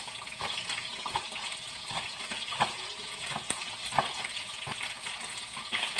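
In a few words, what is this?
knife chopping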